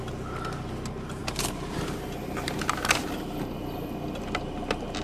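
A vehicle's engine idling with a steady low hum, with scattered small clicks and knocks over it.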